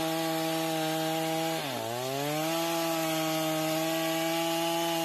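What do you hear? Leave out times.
Two-stroke chainsaw at high revs cutting through a felled tree trunk.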